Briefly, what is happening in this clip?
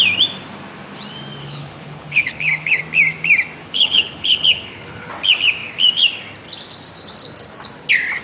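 Chalk-browed mockingbird singing: a string of varied phrases, each a quick run of the same note repeated several times.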